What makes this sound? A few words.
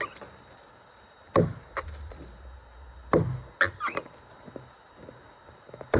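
axe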